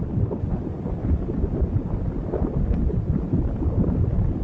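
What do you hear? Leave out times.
Strong, gusty wind of a desert sandstorm buffeting the phone's microphone: a steady low rush that swells and eases without letting up.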